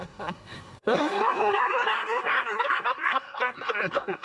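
A man laughing, starting about a second in and going on in short, quick repeated bursts.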